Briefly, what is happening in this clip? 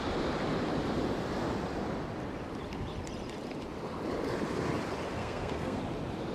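Gulf surf washing onto a sand beach in slow swells, with wind buffeting the microphone.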